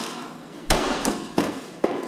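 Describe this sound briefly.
Heavy Chinese cleaver chopping a large grouper's head and bony frame into pieces on a thick wooden chopping block.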